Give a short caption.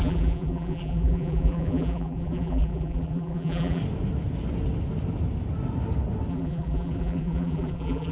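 Freight cars, open-top hoppers and gondolas, rolling steadily past: a loud, continuous rumble of steel wheels on the rails with scattered knocks and clanks.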